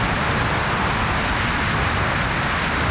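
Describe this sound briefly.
Steady rush of wind mixed with the drone of a Cessna 140A's engine and propeller in flight, heard through a camera mounted on the left wing.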